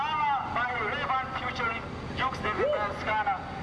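Loud, excited shouting voices calling out, with no clear words, over a steady low rumble of background noise.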